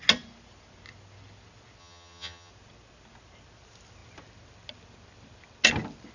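Scattered sharp clicks and clinks of metal parts as a water pump is fitted over the drive shaft of a Mariner 115 outboard's lower unit. Two clicks are loud, one just after the start and one about six seconds in, with a few faint taps between.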